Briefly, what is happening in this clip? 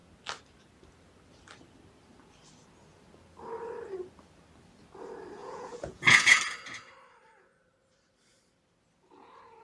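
Young kittens, about five weeks old, mewing: a handful of short calls spread out.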